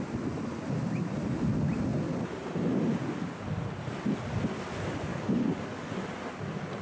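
Wind buffeting the microphone in uneven gusts, over a steady wash of sea noise.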